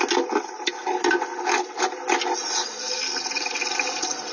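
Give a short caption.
Washing up at a kitchen sink: water running from the tap while a wooden rolling pin and a frying pan are rinsed.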